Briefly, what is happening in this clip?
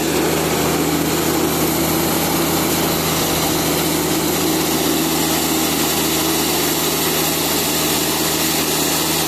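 Electric hammer mill grinder running under load as it grinds whole ears of dried corn: a loud, steady machine noise.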